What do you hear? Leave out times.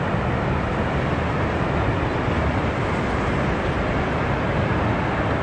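Steady rushing of a tall waterfall plunging into its pool, an even noise with no rhythm.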